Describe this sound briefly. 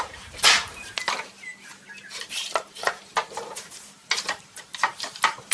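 Irregular knocks and clatters of wooden pallet boards being worked loose and taken apart by hand, sharp strikes of varying loudness, some louder ones standing out among lighter taps.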